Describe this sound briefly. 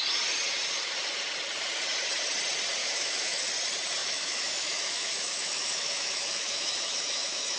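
Festool DSC-AG 125 wall chaser with diamond discs cutting a pair of parallel slots in plaster for a cable channel.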